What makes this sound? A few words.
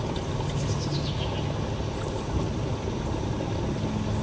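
bird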